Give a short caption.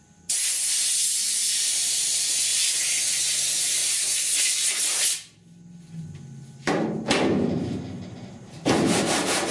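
Coarse sandpaper, by the sound of it the 80 grit just chosen, rubbed by hand over body filler on a pickup cab's sheet-metal panel in fast, steady strokes, feathering the edges of the filler.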